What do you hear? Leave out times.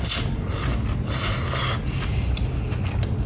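A person chewing a mouthful of cold instant noodles with cucumber: faint chewing and crunching.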